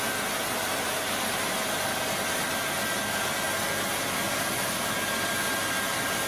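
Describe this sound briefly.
Heavy road-paving machinery running steadily, a diesel drone with a faint steady whine over it.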